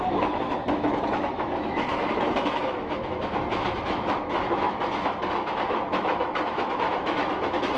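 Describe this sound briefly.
Bolliger & Mabillard floorless roller coaster train climbing its chain lift hill.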